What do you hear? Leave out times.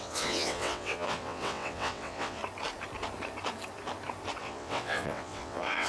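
Close-miked eating: chewing and biting on spicy jumbo cuttlefish and rice eaten by hand, a dense run of short wet clicks.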